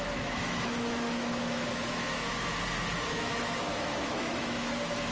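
Power-noise track: a dense, unbroken wash of noise with a steady low hum and held tones at several pitches that fade in and out every second or two, engine-like in character.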